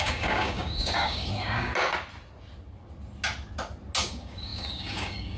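Metal clinks and knocks of a steel hex key working bolts loose on a scooter's steel frame, a few separate strikes with the loudest about one and a half and four seconds in. Two short high squeaks come in between.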